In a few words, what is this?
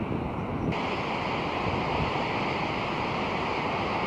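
ocean surf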